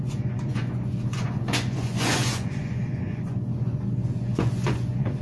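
Pencil scratching on notebook paper in short, faint strokes, with one longer hissing stroke about two seconds in, over a steady low hum.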